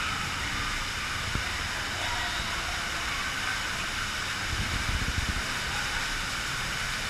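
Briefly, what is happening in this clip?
Ride boat moving through an indoor water channel: a steady low rumble under a wash of water noise.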